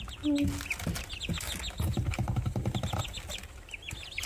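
Young chickens peeping repeatedly: many short, high-pitched peeps, each falling in pitch, coming from several birds at once.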